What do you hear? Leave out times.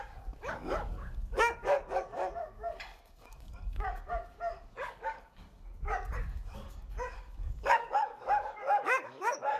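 Several dogs barking and yapping in quick, overlapping volleys, the barking continuing with only brief let-ups.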